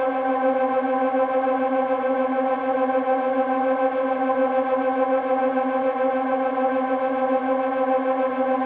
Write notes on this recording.
Sounds of a Dell 10Gbit networking switch, recorded with self made contact microphones, (Sony PCM D50, DIY contact mics)